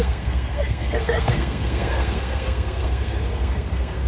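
Steady low rumble of a boat under way at sea, with wind on the microphone and water washing alongside. Faint voices come and go in the background.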